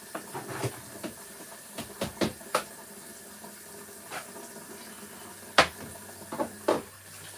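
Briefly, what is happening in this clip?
Dishes being washed by hand in a kitchen sink: tap water running while plates and bowls clink and clatter against each other and the sink, with many short knocks scattered throughout.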